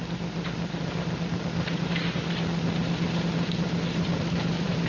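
Steady low hum with hiss, carrying a few faint clicks. This is the background noise of an old kinescope soundtrack.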